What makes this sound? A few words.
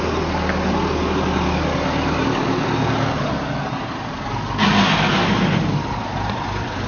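tractor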